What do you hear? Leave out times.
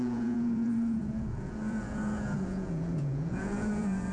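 Peugeot 306 Group A rally car's engine running hard at high revs, heard from inside the cabin.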